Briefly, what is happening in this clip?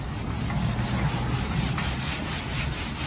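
Hand-sanding a varnished wooden boat deck with a sanding pad.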